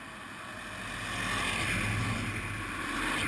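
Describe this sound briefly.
Motor vehicles passing by.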